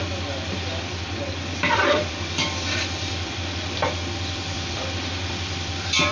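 Slotted metal spatula stirring sliced onions frying in oil in a large aluminium pot: a few scrapes and clinks of metal on the pot, about one and a half, two and a half, three and a half and five and a half seconds in, over a low sizzle.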